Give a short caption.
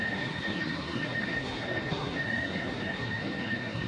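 Ship's engine-room machinery running.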